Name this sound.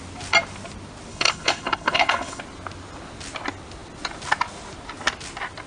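bolt and bracket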